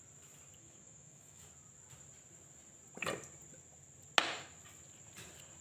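Two knocks from the plastic crate and feeding bottle being handled, a softer one about three seconds in and a sharp, louder one about a second later, over a faint steady high whine.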